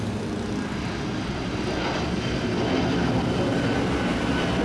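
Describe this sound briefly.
An Airbus A330's twin jet engines at take-off power as the airliner lifts off and climbs away.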